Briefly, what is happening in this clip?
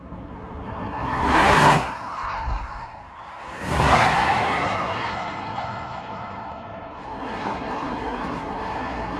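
Audi e-tron electric SUV driving past.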